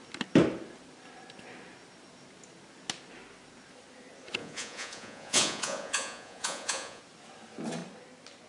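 Sharp knocks and clicks in a small room: one loud thump about half a second in, then a run of quick knocks and clicks in the second half.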